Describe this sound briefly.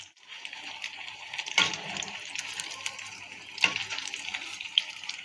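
Breaded chicken bread rolls deep-frying in hot oil in a wok: a steady crackle and sizzle of the oil.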